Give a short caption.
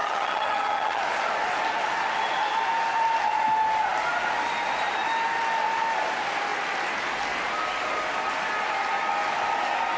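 A large audience applauding steadily and at length, with voices calling out and cheering through the clapping.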